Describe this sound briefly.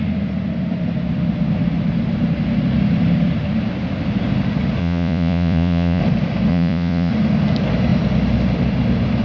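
Heavy military vehicle engine running steadily, with a constant low hum.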